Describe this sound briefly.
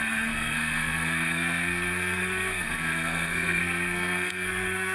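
1988 Honda CBR400RR's four-cylinder engine at racing speed, its note climbing and falling with the throttle.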